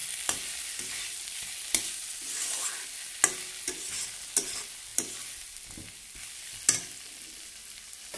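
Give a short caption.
A spatula stirs fried potatoes through masala frying in a kadhai, scraping and clacking against the pan over the sizzle of the oil.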